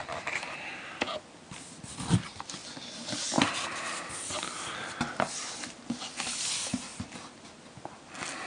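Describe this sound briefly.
A cardboard shipping box being handled by hand: flaps and panels rubbed, pushed and scraped, making irregular rustling with a few sharp knocks, and a thin packing sheet crinkling.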